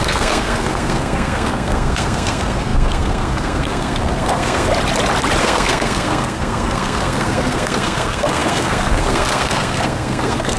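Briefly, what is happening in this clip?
Bow wave of a container ship rushing and splashing as the hull pushes through river water, with sharper splashes now and then. A low steady hum sits underneath.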